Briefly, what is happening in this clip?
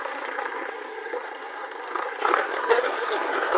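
JCB 3DX backhoe loader's diesel engine running hard while the front loader bucket pushes into earth and brush.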